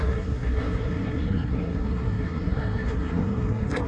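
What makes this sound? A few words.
boat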